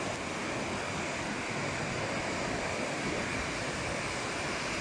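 Steady rush of a swollen, muddy river running fast over boulders and rapids.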